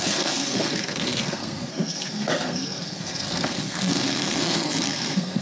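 Oars of a hand-rowed boat knocking in their locks about every three seconds as the boatman pulls through the water.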